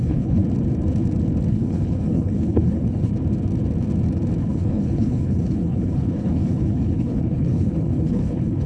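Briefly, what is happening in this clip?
Airliner cabin noise over the wing of an Airbus A320-family jet climbing out after takeoff: a loud, steady low rumble of jet engines and rushing air.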